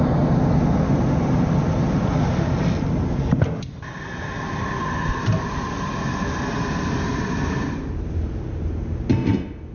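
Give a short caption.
Pneumatic bead breaker on a tire changer machine pushing a car tire's bead off the rim. Compressed air hisses loudly in several long runs, each stopping abruptly.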